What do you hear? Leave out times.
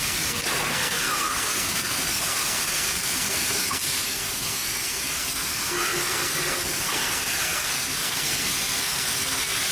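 Steady hiss of factory-floor machinery noise in a robotic car-body assembly line.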